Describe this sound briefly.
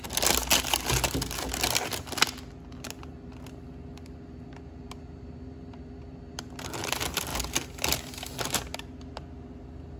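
Plastic cookie-packet wrapper crinkling as it is handled, in two bursts of crackling.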